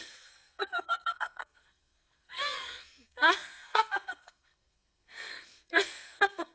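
A young woman laughing in three bouts of quick, repeated pulses, with breaths drawn in between.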